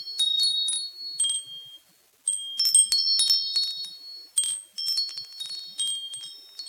After 12 years it was time to contribute to this wonderful website. Some recordings of my mother's wind chimes.
They are wooden, metal, or plastic and i recorded them with a sm7b, focusrite preamp. unedited and unprocessed, though trimmed.
I'll try to record them all.